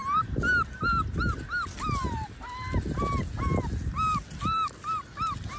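Standard poodle puppies yipping and whimpering in a rapid run of short, high-pitched calls, about three a second, as they wrestle in play. Low scuffling thumps sound underneath.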